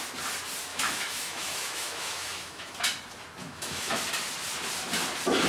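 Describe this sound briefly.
A sponge wiping vinyl wallpaper as it is washed down with sugar soap and water: soft, irregular rubbing swishes, one with each stroke.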